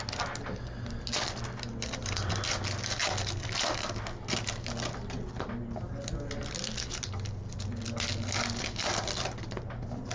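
Trading card pack wrappers being torn open and crinkled by hand: a run of sharp crackles and ticks with a few louder snaps, over a low steady hum.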